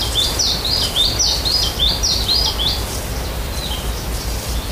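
A small songbird singing a quick series of short, high notes, each falling in pitch, for about three seconds, then a few fainter notes, over faint quiet forest background.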